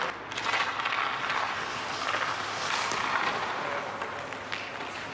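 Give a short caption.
Hockey drill on ice: skate blades scraping and sticks and pucks clacking on the ice and off goalie pads, with a run of sharp knocks over a steady scraping noise.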